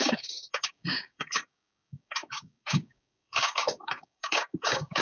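Irregular short clicks and taps, a few with a dull knock, coming through a video-call microphone.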